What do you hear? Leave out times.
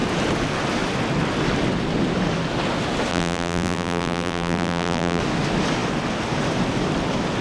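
Rough surf and choppy waves in an ocean inlet, with wind buffeting the microphone.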